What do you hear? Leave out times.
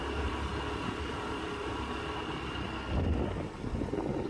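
Motorbike riding along a road: engine hum under steady wind buffeting the microphone.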